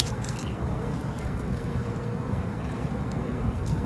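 Wind buffeting the microphone, a steady low rumble, with a few faint clicks near the start.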